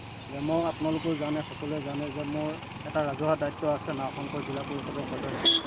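A man speaking in Assamese at a press interview, talking steadily throughout, over a faint steady background hum.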